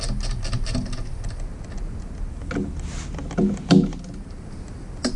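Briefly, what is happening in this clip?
Ratcheting wrench clicking in quick, even runs as it backs the nuts off the crankshaft brace of an engine, with a few short dull knocks between the runs.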